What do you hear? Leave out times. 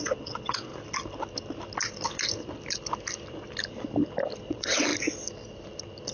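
Close-miked chewing and biting of a glazed braised meat roll: wet, sticky mouth clicks and smacks at an irregular pace.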